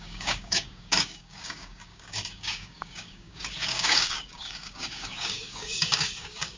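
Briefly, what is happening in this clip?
Metal rod poking and raking glowing charcoal around a steel cooking pot in a clay tannoor pit: a run of irregular sharp clinks, knocks and scrapes as the coals are shifted.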